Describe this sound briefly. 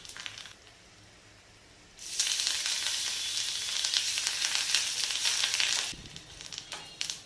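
Hot oil tempering of mustard seeds, dried red chillies and turmeric sizzling in three loud spells, as the sizzling tempering is poured into the pot of rasam.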